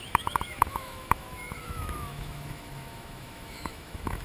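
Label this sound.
animal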